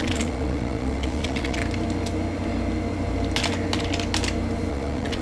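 Computer keyboard typing in four short bursts of keystrokes, over a steady low hum.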